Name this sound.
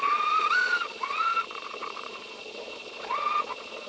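corrupted recording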